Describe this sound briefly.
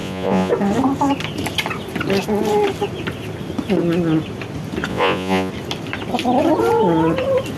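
Hens clucking and making short, wavering calls while they feed.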